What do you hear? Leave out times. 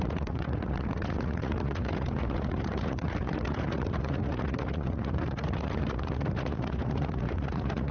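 Suzuki Boulevard C50's 805 cc V-twin running steadily at cruising speed, mixed with wind rushing over the microphone.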